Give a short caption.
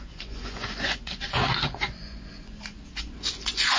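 Handling of a USB Wi-Fi adapter and its cardboard packaging.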